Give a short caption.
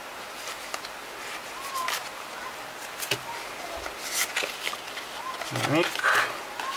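Trading cards being slid and flipped one by one in gloved hands: faint rustling with a few soft clicks of card edges.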